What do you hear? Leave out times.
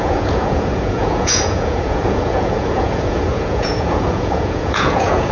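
Golf club heads striking balls at a driving range.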